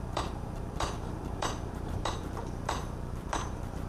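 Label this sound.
hammer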